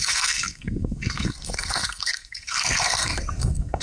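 Shallow muddy water sloshing and splashing faintly around a wading child's feet and hands as he grabs at a large fish. It comes in two spells of irregular splashing, with a lull around the middle.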